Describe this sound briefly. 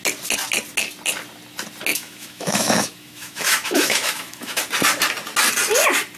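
Scissors snipping through a sheet of plain printer paper in a string of short sharp clicks, mixed with the paper rustling and crinkling as it is turned.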